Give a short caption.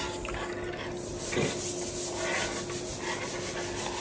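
A spoon stirring noodle soup in an enamelled cast-iron pot, rubbing and scraping through the noodles.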